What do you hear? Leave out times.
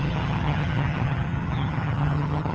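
A hi-rail truck rolling on the rails with a steady low hum and hiss.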